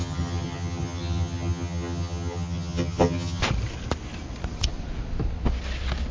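Scattered clicks and knocks of fishing rods and tackle being handled in a bass boat, several in the second half. A steady, high insect drone runs underneath.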